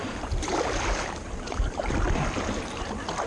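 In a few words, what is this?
kayak paddle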